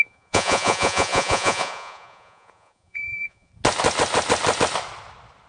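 Shot-timer beep, then a rapid string of about eight 5.56 mm shots from an LWRC M6IC-DI direct-impingement AR-15 in just over a second; a second timer beep and another fast string of about eight shots follow.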